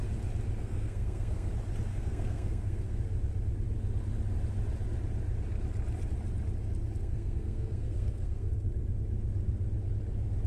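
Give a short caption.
Steady wind rumble on the microphone over the wash of sea waves.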